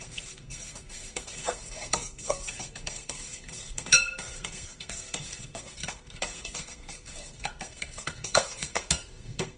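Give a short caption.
Metal spoons stirring thick, gooey slime in a stainless steel bowl and a glass bowl, with irregular scraping and clinking against the bowl sides as the glue mixture thickens with liquid starch.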